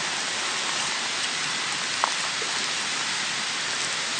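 Steady, even hiss with a faint tick or two.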